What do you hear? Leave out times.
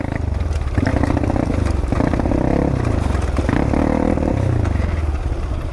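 Dirt bike engine running while descending a rocky track, its revs rising and falling repeatedly as the throttle is blipped and let off.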